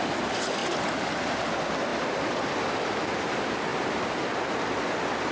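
Shallow river water running steadily over rocks and gravel, an even hiss of moving water, with one faint click about half a second in.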